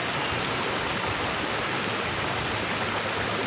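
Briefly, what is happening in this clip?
River water flowing steadily, an even hiss of running water.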